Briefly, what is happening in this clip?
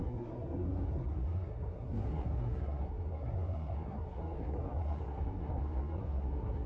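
Singapore MRT Downtown Line train running through a tunnel, heard from inside the car.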